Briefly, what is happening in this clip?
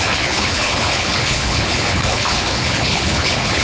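Steady rain falling.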